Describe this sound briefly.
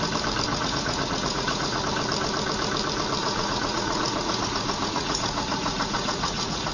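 Small scratch-built V-twin model steam engine with 8 × 10 mm cylinders running steadily on steam: a faint, fast, even mechanical beat.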